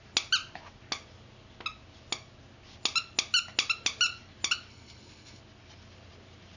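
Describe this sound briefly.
Plush frog squeaker toy squeaking as dogs bite and tug it: scattered single squeaks.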